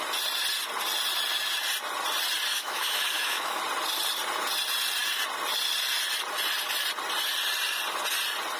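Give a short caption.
Wood lathe running while a hand-held turning chisel cuts a spinning wooden spindle: a continuous rasping, scraping hiss of the cut over the machine's hum.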